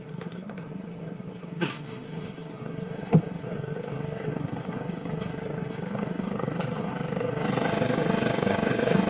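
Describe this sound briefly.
A vehicle engine running steadily.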